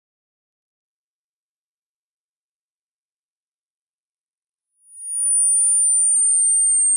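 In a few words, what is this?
test tone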